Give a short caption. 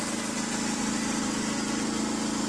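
Riding lawn mower's engine running steadily under way.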